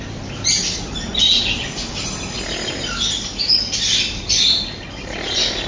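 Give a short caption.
Parrot chirping with short high chirps and the odd squawk, over scattered sharp clicks and knocks of a red lory's beak working at fruit in a plastic feeding dish.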